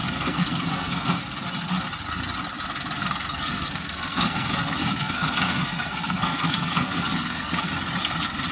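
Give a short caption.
Diesel tractor engines, the nearest a Massey Ferguson 241 DI, running steadily under load as they pull rotavators through the soil.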